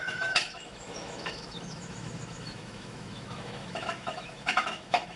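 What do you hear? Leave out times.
Sharp plastic clicks and knocks as small black parts are set down on and pressed into a white plate.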